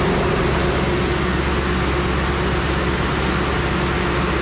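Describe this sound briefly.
An electric fuel pump whines steadily as it primes a freshly changed fuel filter.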